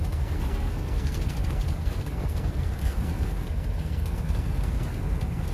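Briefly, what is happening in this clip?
Steady low rumble of a large tag-axle motorhome's engine and tyres, heard from inside the cab as it drives along a narrow lane.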